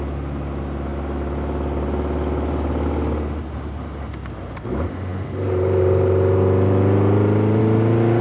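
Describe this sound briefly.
Triumph TR3's four-cylinder engine heard from the cockpit while driving: the revs climb in several long rising runs, drop away, and climb again between stretches of steadier running. A few sharp cracks come where the revs fall.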